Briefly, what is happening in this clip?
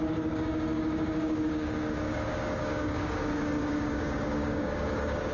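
Amphibious gyroplane's engine and propeller running steadily in cruising flight, a loud, even drone.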